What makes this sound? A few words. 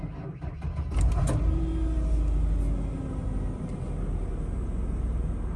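van engine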